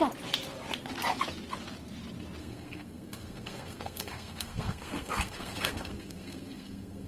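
A pit bull puppy and an adult pit bull playing: a run of short clicks and scuffles, with a few brief dog noises.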